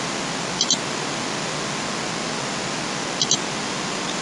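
Two quick double-clicks of a computer mouse button, one about a second in and another about three and a half seconds in, against near silence.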